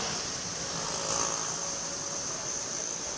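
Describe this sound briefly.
Steady high-pitched insect chorus, with a few brief rustles of a plastic bag being handled.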